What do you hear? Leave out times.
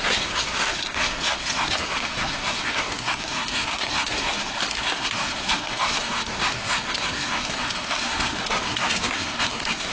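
Dogs panting as they walk on leashes, with a scatter of small clicks throughout.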